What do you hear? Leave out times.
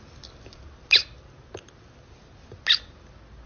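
Kisses close to a phone's microphone.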